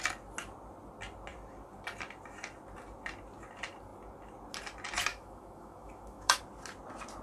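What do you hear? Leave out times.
Irregular clicks, taps and knocks of a small aluminium-alloy tripod and its mount being handled and fitted together.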